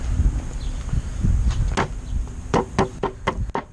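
Homemade cast-aluminum sword striking a banana on a wooden board: one blow about halfway through, then five quick blows about four a second. The blunt blade mashes the banana rather than cutting it.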